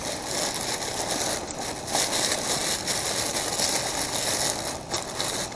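Plastic bag crinkling faintly as vegetables are tipped out of it into a pan, over a steady low hiss.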